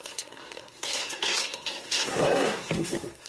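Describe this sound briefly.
Wooden boards knocking and clattering against each other as planks are shifted in a stacked lumber pile and a long board is dragged out.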